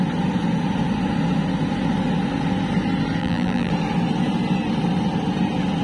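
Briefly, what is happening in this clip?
Diesel engine of a JCB 3DX backhoe loader running steadily at a constant speed while the backhoe works, with no breaks or revs.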